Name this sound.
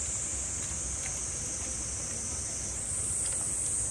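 cicadas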